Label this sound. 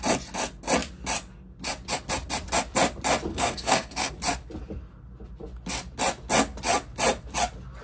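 pen on paper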